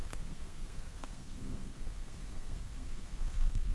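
Wind buffeting the camera's microphone: a loud, fluttering low rumble throughout, with a faint hiss above it.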